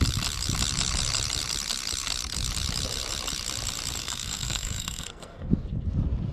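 Fly reel's click-pawl ratchet buzzing steadily as the spool spins with a hooked rainbow trout on the line, cutting off suddenly about five seconds in.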